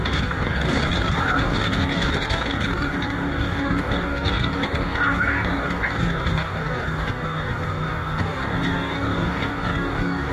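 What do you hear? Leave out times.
Jet boat engine running at speed, its pitch dipping and rising a few times as the throttle changes, over a steady rush of noise from the boat moving through the water.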